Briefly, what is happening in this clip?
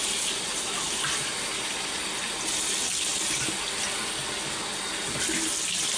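Bathroom tap running steadily into a sink.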